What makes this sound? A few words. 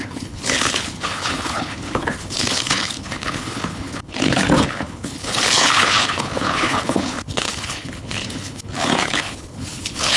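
gym chalk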